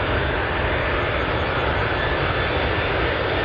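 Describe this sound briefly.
Four-engine Boeing 747-400 jet airliner on landing approach.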